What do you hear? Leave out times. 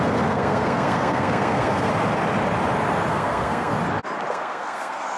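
Steady roar of freeway traffic.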